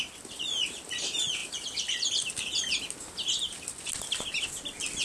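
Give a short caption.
A brooder full of baby chicks and ducklings peeping nonstop, a dense chorus of short, high, downward-sliding peeps.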